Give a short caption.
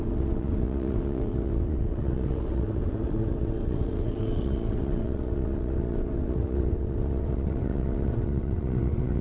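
Honda CBR600RR's inline-four engine running at steady cruising revs.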